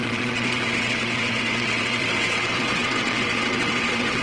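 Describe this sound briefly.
Electric stand mixer running at medium speed, its beater churning thick pound cake batter in a stainless-steel bowl: a loud, steady motor whine with a whirring hiss.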